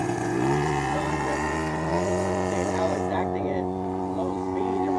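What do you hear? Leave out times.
Single gas engine and propeller of a large radio-controlled Extra 300L aerobatic plane (111cc) flying overhead.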